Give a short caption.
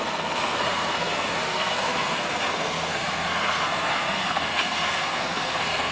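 Super Puma helicopter running on the ground with its main rotor turning but not lifting off: a steady turbine whine and rotor noise that holds level throughout.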